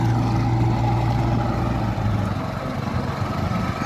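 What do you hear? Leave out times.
Small engine of a mini two-wheel tractor pulling a loaded trolley, running steadily throughout with a low engine note and a higher hum above it.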